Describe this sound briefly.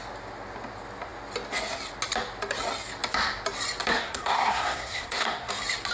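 Two metal spatulas chopping and scraping on the steel cold plate of an ice cream roll machine, working jelly drink into the cream base.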